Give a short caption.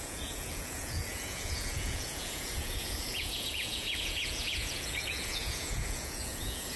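Wetland ambience.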